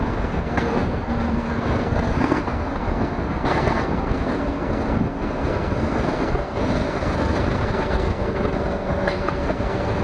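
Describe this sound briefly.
DR1A diesel multiple unit running along the line, heard through an open carriage window: a steady engine hum over loud wheel-and-rail noise, with a few knocks from the track.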